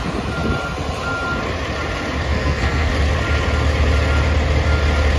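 Fire engine's reverse alarm beeping at an even pace, about three beeps every two seconds, over the truck's engine running, which grows louder from about two seconds in as it manoeuvres.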